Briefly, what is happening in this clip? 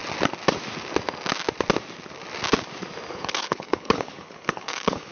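Spook Fireworks Assassin 48-shot 1.3G barrage cake firing.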